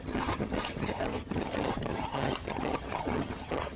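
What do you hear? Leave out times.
Close-miked crunching and chewing of frozen coloured crushed ice, a dense run of crackles and crunches throughout.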